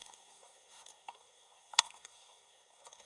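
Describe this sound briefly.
Nylon paracord being woven by hand into a bracelet: soft rustling and sliding of the cord with many small scattered clicks and taps.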